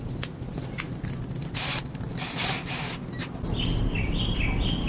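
Light metallic clicks and taps as small steel parts of a car door check are handled and fitted together, with a run of short high chirps in the background over the last second and a half.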